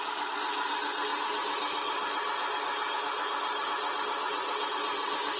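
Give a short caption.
Prestressing strand pusher machine running, its electric motor driving the rollers that feed steel PC strand into the duct. The sound is a loud, steady mechanical drone with several held tones.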